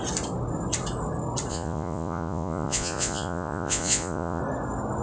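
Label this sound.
scissors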